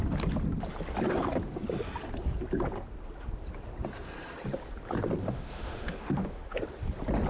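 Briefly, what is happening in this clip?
Wind buffeting the microphone and small waves lapping and slapping against the hull of a Sea-Doo Fish Pro personal watercraft sitting on the water. The sound comes in uneven swells, with no engine running.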